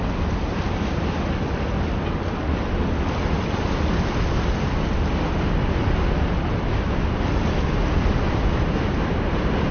Plymouth St, Brooklyn, NY, USA - Brooklyn Bridge Park
Brooklyn Bridge Park.
Sounds of the river mixed with the traffic from the bridge.
14 February, 14:00